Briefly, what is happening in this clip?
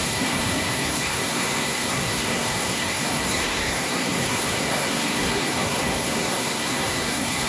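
C-130H Hercules turboprop engines running on the ramp.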